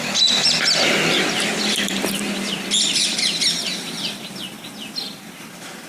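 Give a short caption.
Small birds chirping faintly: scattered short, high chirps that come in clusters.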